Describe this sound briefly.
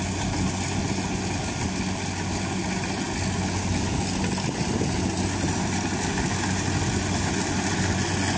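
Kubota DC-70 rice combine harvester's diesel engine and threshing machinery running steadily while it cuts rice, growing louder as the machine comes closer.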